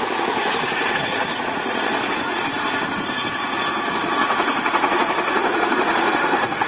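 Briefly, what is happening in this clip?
Boeing CH-47F Chinook tandem-rotor helicopter in flight: a rapid beat from its twin rotors under a steady high whine from its twin turbine engines.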